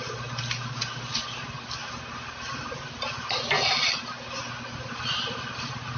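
Light clinks and knocks of plates and utensils on a table as food is handled, with the loudest cluster a little past the middle, over a steady low hum.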